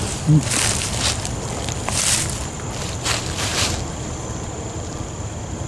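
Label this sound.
footsteps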